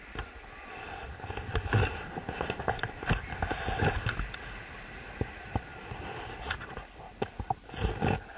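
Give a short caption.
Wind noise on a hand-held action camera's microphone as a tandem paraglider lands. It is broken by scraping and rustling as the harness, lines and camera drag through tall weeds.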